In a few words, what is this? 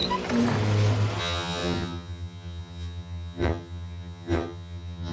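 cabinet drawer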